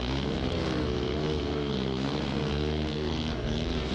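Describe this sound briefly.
Kawasaki KLX110 pit bike's single-cylinder four-stroke engine under riding load, its pitch rising and falling again and again as the throttle is opened and rolled off.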